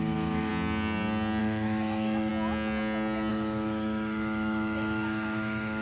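Cruise ship's horn blowing one long, steady, deep blast. A second, lower horn tone sounding with it stops about a second in.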